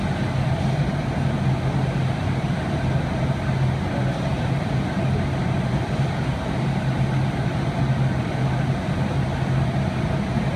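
Steady machinery noise of a glassblowing factory floor: the constant rush of furnaces and blowers under a low, unchanging hum.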